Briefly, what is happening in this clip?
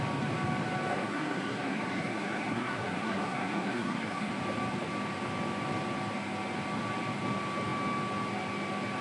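Running noise inside the motor car of a JR 103 series electric train under way.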